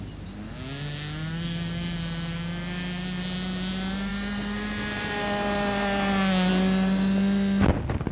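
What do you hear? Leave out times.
Radio-controlled model airplane's small engine running at high revs, its pitch climbing steadily as the throttle is opened for the takeoff run and climb.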